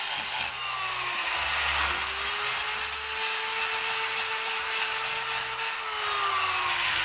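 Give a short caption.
High-speed die grinder porting an aluminium cylinder head, a steady high whine with a grinding rasp from the cutter on the metal.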